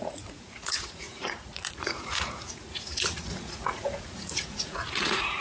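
Close-miked eating of a meringue cookie with soft bread: crisp crackles of meringue crunching scattered throughout, with a louder, denser crunching bite near the end.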